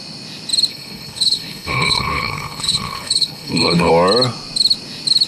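Crickets chirping in a steady night chorus, a short high chirp repeating evenly about two to three times a second. A brief wavering vocal sound comes about three and a half seconds in.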